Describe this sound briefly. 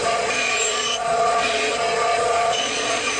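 Bench grinder running steadily while a forged steel axe head is pressed against the spinning wheel, giving a rasping grind that swells and eases in uneven passes as the head is moved across it.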